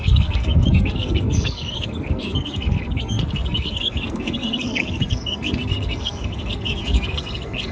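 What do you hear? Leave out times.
A flock of two- and three-week-old chicks peeping continuously, a dense chatter of high chirps. A few low rumbles come through underneath.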